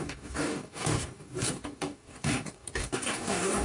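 The plastic back cover panel of a Lenovo IdeaCentre all-in-one is handled and offered up against the case, making plastic clacks and scrapes. Two sharper knocks come about one second and two and a half seconds in.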